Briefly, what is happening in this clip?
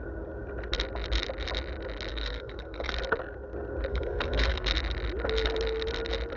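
Riding noise picked up by a camera on a moving bicycle.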